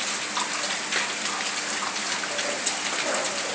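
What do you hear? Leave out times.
Heavy rain falling steadily on potted plants, with many separate drops striking close by.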